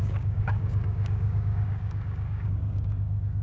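The air-cooled flat-six of a 1986 Porsche 911 Carrera running steadily with a low, even rumble, heard from inside the car.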